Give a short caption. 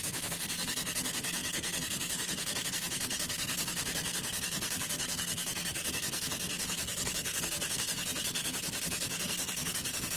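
Boiler feed pump on a 19th-century steam launch, pumping water into the boiler. It runs steadily with a dense, even hiss and never starts or stops.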